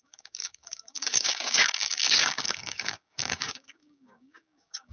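A Chrome Update trading-card pack's wrapper being torn open and crinkled by hand. It is loudest about one and a half to two and a half seconds in, and a couple of light taps follow near the end.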